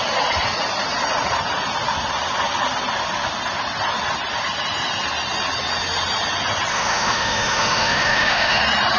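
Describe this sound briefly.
Battery-powered toy trains running on plastic track: a steady whirring, rattling noise from their small motors, gears and wheels.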